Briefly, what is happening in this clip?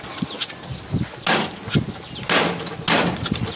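Large knife chopping into the rib bones along a whole pig carcass's backbone.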